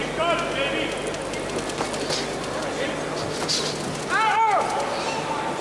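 Boxing arena crowd murmuring, with light knocks and scuffs from the ring. A short pitched call rises out of the crowd just before half a second in, and a louder, high-pitched shout with a rise and fall comes about three-quarters of the way through.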